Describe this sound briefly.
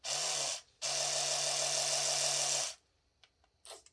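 Oral-B electric toothbrush running in the hand: a steady buzz broken by about a dozen short pauses. Its pitch and pulse pattern change from one stretch to the next.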